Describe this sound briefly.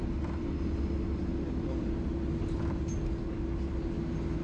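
Diesel railcar heard from inside the cabin, running with a steady low engine drone.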